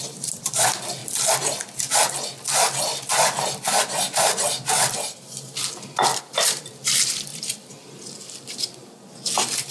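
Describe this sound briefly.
Chef's knife chopping fresh basil on a wooden cutting board, a run of quick cuts.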